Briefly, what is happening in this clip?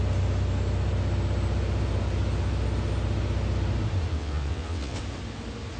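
Cabin sound of a London double-decker bus under hard acceleration.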